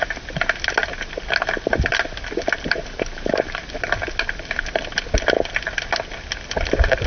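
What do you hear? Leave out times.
Underwater crackling from snapping shrimp: a dense, irregular stream of sharp clicks and pops.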